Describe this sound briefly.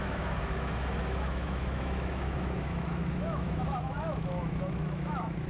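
Vehicle engines labouring up a steep climb.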